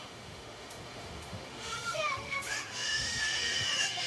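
A child's high-pitched voice calling out, starting about halfway through and holding a long high note near the end, over a low background rumble.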